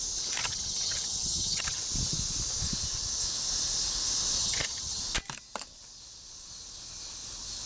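Crickets chirping steadily in the background, with several sharp clicks and knocks from handling a multimeter probe and the meter. The loudest knock comes about five seconds in.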